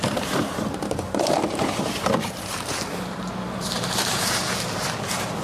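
Rustling and light knocks of bed linen and care supplies being handled, with a steady low hum setting in about halfway through.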